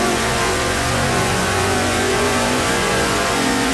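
GM LS3 6.2-litre V8 on an engine dyno, running a wide-open-throttle pull on E85 fuel and revving up through about 5,000 to 6,400 rpm.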